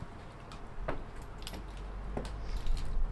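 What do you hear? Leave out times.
Foam wrapping crinkling and rustling as a foam-wrapped sheet and a wooden batten are handled in an empty metal van cargo area. Several sharp knocks are spread through it.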